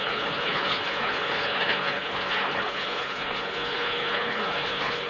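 Electric 1/10-scale 2WD RC buggies racing round a dirt track: a steady mix of motor and gear whine and tyre noise.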